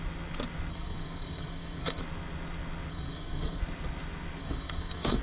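A few sharp computer mouse clicks over a steady low hum, the loudest about five seconds in, as a colour is picked from a menu.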